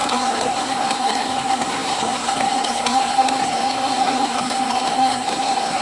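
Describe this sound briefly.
Small battery-powered portable juice-cup blender switching on and running, its blade chopping chunks of strawberry, carrot and ice into juice.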